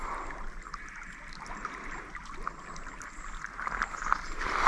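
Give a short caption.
Small creek running and trickling over shallow gravel riffles, a steady babbling, with a few brief clicks and knocks over it.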